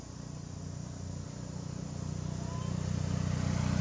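A motor vehicle's engine hum, growing steadily louder as it draws closer, over a steady high buzz of insects.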